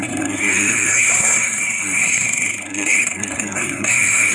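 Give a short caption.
Key-cutting machine running with a steady hum.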